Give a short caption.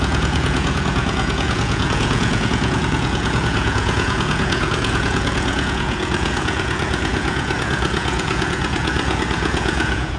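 Antique John Deere two-cylinder tractor engine running hard under load as it drags a weight-transfer sled in a pull.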